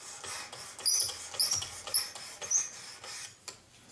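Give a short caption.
A 600-grit sharpening plate on a Work Sharp Precision Adjust sharpener is stroked back and forth along a Gerber knife's edge: about a dozen short rasping strokes, each a little squeaky.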